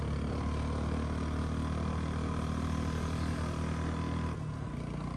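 Royal Enfield Bullet 350's single-cylinder engine running steadily under way, heard from the rider's seat. The deep low end of the engine sound drops away suddenly about three-quarters of the way through.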